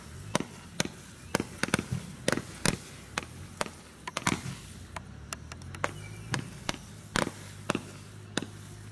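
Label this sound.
fireworks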